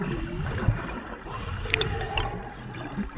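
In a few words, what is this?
bubbles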